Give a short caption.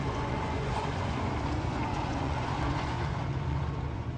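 Heavy diesel engines of concrete mixer trucks running as they pass, a steady low drone.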